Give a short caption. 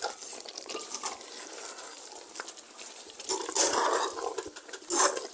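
Wooden spoon stirring a thick beef and carrot stew in an aluminium pot, with several sharp knocks and scrapes of the spoon against the pot between softer stirring sounds.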